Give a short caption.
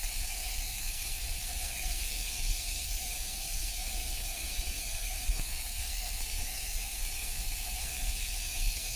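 Fizzy lemon drink fizzing in a glass: a steady crackling hiss of bubbles popping.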